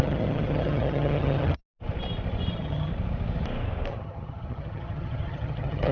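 Motorcycle riding noise: engine and wind rush on the rider's microphone. It breaks off in a brief silent cut just before two seconds in, resumes, and is somewhat quieter from about four seconds on.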